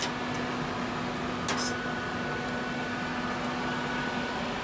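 Steady hum of a running pellet grill's fan, with a short click about two seconds in.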